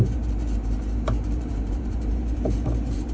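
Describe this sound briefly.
Several short clicks and knocks as an electrical plug is handled and pushed into a wall outlet.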